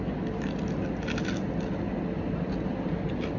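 Close-up chewing after a bite into an air-fried plant-based cheeseburger pocket, with a few faint crunches about a second in, over a steady low room hum.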